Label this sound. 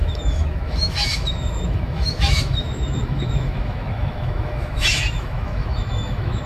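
birds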